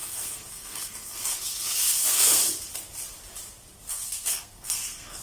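Strips of black plastic bag rustling and crinkling as they are handled and tied onto a cord, with a longer rustle about one and a half seconds in and several short crinkles near the end.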